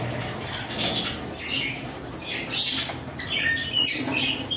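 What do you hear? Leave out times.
Small caged birds calling: many short, sharp chirps and squeaks at irregular intervals, several birds at once.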